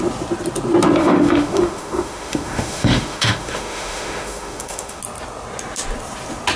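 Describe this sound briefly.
Plastic K'nex rods and connectors being handled and fitted together: scattered sharp clicks and light clattering.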